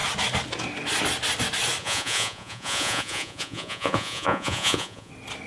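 A rag rubbing over a wooden cabinet-door frame, wiping on finish, a steady scratchy swishing. Around two thirds of the way through come a few light knocks of wooden boards being set into the frame.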